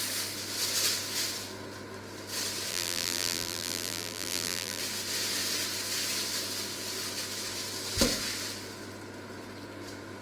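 Oil sizzling in a hot black steel pan on a hob, over a steady low hum. A single sharp knock comes about eight seconds in, after which the sizzle dies down.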